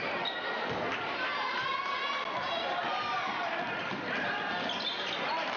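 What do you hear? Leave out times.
A basketball bouncing on a hardwood court during play, under constant chatter and shouts from the spectators.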